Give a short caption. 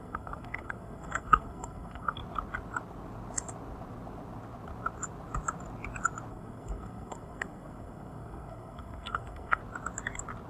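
Computer keyboard being typed on.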